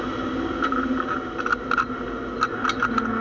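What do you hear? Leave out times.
Mazda MX-6 race car's engine running hard, heard from inside the stripped, caged cabin.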